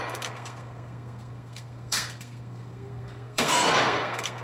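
Smith & Wesson Model 327 TRR8 .357 Magnum revolver firing 38 Special target wadcutter loads. There are two shots about a second and a half apart, the second ringing on longer, and the tail of an earlier shot is dying away at the start.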